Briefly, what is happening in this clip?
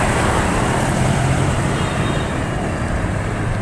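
Road traffic at a junction: car and motorbike engines running with tyre and road noise.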